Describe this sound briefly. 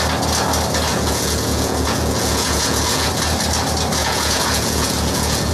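Först Traxion tracked wood chipper running steadily at full speed while orchard prunings are fed in and chipped. The engine's low drone runs under a dense crunching and cracking of branches, which changes in strength several times as new branches go through.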